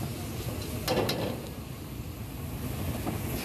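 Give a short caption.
Street ambience dominated by a steady low traffic rumble from passing road vehicles, with a few sharp clicks or knocks.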